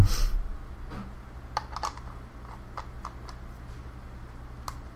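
Light, scattered clicks and taps of a rebuildable dripping atomizer being handled on an ohm meter to check its coil resistance (a 7-wrap twisted coil reading about half an ohm), after a soft thump at the start.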